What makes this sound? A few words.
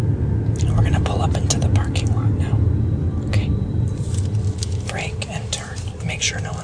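car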